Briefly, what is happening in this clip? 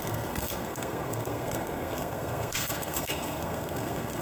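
Scattered clicks, ticks and crackles of a cracked iPad 2 digitizer glass being pried up and peeled off its aluminum frame with a plastic tool.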